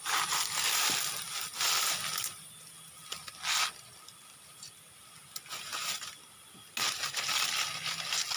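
Dry leaves and twigs rustling and crackling as they are handled and crushed on the forest floor, in several bursts of a second or two, loudest about half a second in and again near the end.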